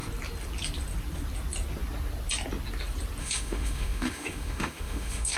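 A person chewing a mouthful of rice and pork with wet, irregular mouth clicks and smacks, over a faint steady low hum.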